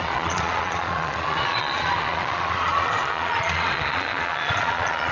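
Volleyball rally on an indoor court: the ball struck several times, sharp slaps over a steady din of crowd and court noise in a large hall.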